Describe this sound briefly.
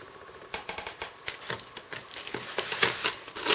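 Hands handling styrofoam model packaging: irregular light scrapes, taps and rustles as a foam piece and a printed booklet in a plastic sleeve are worked loose from the box.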